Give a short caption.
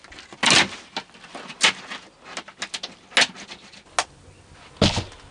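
Knocks and clatters of a thin plywood sheet being handled and moved about.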